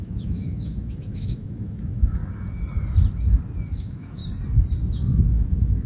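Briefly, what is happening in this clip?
A small bird calling.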